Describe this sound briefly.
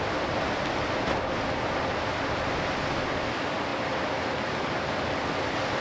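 Steady, loud rush of torrential rain and tyre spray on a flooded road, heard from inside a Hino Selega HD coach.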